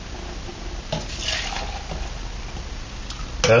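Hot water poured out of a small aluminium cook pot, a faint splashing hiss lasting about a second and a half that starts about a second in.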